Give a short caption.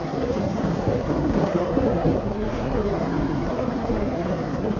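Ocean surf and rough water rushing through an inlet, with wind buffeting the microphone.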